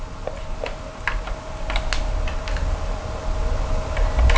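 Scattered small plastic clicks and taps as a control knob and push buttons are pressed onto a car radio's faceplate, over a faint steady hum.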